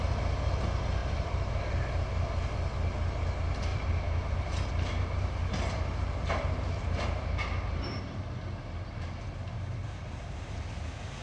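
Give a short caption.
TGM6D diesel-hydraulic shunting locomotive passing with a flat wagon.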